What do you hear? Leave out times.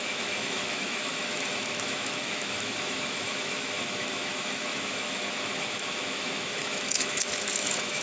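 Campfire in a steel fire pit crackling, with sharp pops in clusters, over a steady rushing-water hiss.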